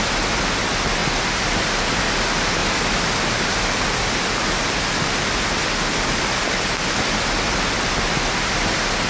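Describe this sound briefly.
Flowing river water.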